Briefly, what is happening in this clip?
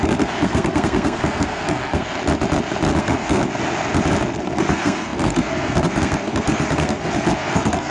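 Fireworks display.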